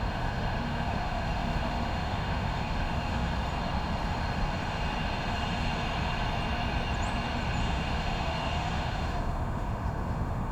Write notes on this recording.
Passenger and cargo trains on railway Divača, Slovenia. Recorded with Lom Uši Pro, MixPre II.